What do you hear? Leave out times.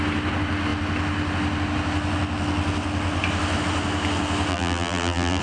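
Tractor diesel engines working under load, pulling McHale Fusion round baler-wrappers as they pick up and bale rowed grass for silage: a steady low drone with a constant hum over it.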